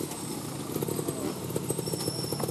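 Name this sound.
motorcycle engine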